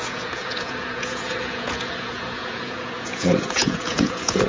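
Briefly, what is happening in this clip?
Pokémon trading cards being handled and flipped through, with faint soft clicks over a steady low hum.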